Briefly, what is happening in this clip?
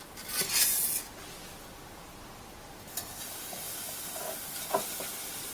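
Polystyrene foam and metal tongs handled against a small glass beaker.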